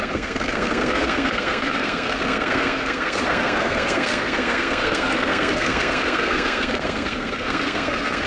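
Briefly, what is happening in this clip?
Mountain bike rolling downhill over rocky singletrack: a steady rush of wind on the camera microphone and tyre noise, with a few light knocks and rattles from the bike.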